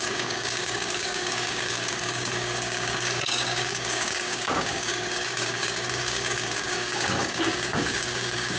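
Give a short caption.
Metal clinks and scrapes as an angle grinder's cutting disc, flange nut and spanner are handled, over a steady mechanical hum.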